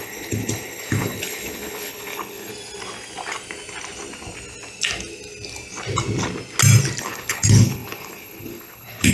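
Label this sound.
chewing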